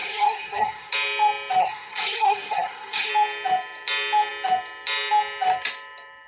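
Carved-style German Black Forest cuckoo clock striking six: six cuckoo calls about a second apart, each a two-note falling 'cu-ckoo' with a ringing gong strike under it. The ringing fades out after the last call.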